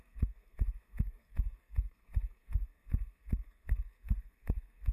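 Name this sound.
footsteps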